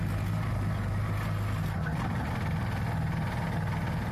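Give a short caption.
Motorcycle engine of a tricycle (motorcycle with sidecar) running steadily while cruising, heard from inside the sidecar.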